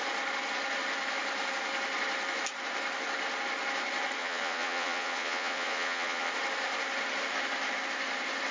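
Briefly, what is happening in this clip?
Cincinnati horizontal milling machine running, its spline form cutter milling splines into a 4340 steel axle shaft: a steady whine of several fixed pitches over a grinding cutting noise.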